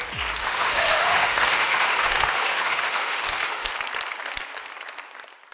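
Audience applauding at the end of a dance performance, swelling in the first second, then fading out near the end.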